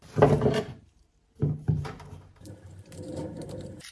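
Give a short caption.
Hands working small metal hardware (a door hinge, a spring-steel binder clip, a hammer clamped in a vise), giving an irregular string of clicks, clinks and scrapes.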